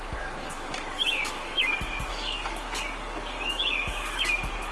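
Outdoor ambience: a songbird chirping in short repeated phrases over a steady background hiss, with a few light clicks.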